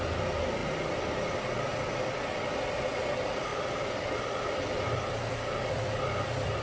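Handheld hair dryer blowing steadily, drying freshly coated photo emulsion on a screen-printing screen.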